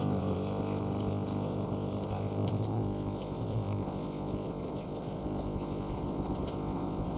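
Steady rush of a shallow stream running over stones. About halfway through, a fast, even, high-pitched chirring starts up over it.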